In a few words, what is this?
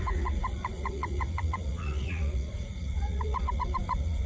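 toad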